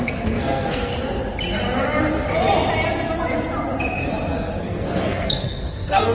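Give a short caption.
Badminton rackets striking a shuttlecock during rallies: several sharp hits, with players' voices, echoing in a large sports hall.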